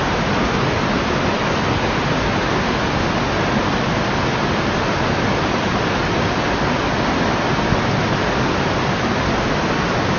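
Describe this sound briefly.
Mountain stream water rushing over rocks: a steady, even rush that holds at one level throughout.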